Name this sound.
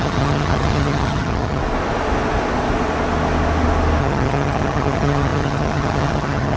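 machine hum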